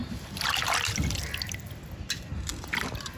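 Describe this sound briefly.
Wet handling of small sardines being cleaned and cut: water splashing and dripping, with a few small clicks.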